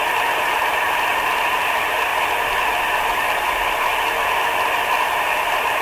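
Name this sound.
noise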